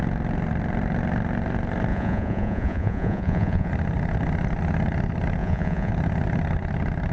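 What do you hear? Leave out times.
Harley-Davidson motorcycle's V-twin engine running steadily while riding at road speed, with wind and road noise.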